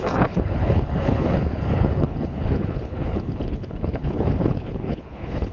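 Wind buffeting the microphone of a helmet camera on a moving bicycle: a loud, uneven low rumble that rises and falls.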